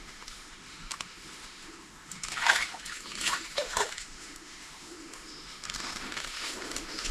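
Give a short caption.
Scattered rustles, brushes and small knocks of someone moving through rainforest undergrowth.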